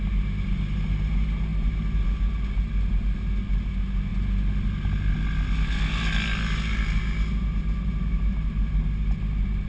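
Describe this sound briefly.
Car engine running steadily under load as the car climbs a hill, a low rumble heard from inside the cabin.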